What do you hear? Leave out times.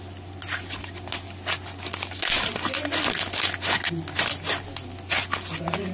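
Clear slime mixed with sand being stretched, squeezed and folded by hand, giving sticky crackles and sharp popping clicks.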